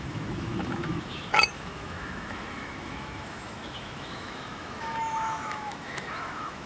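Birds calling faintly in woodland, with thin whistled calls a little before the end. A sharp click comes about a second in, with a few lighter ticks later.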